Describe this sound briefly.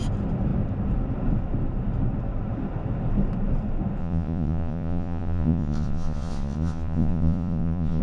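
Caledonian Sleeper Mk5 coach rolling slowly, heard from inside the cabin as a steady low rumble, with a few faint clicks.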